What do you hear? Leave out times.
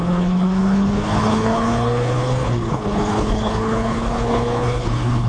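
Peugeot 205 T16 Group B's mid-mounted turbocharged four-cylinder engine, heard from inside the cockpit. It is driven hard.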